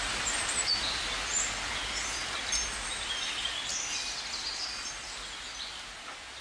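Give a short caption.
Outdoor ambience: a steady hiss with scattered short bird chirps, fading out steadily towards silence.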